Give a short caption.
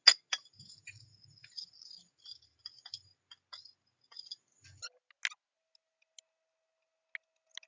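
Metal parts clicking and clinking together as they are handled: a steel tube, a wrench socket and a shock absorber body.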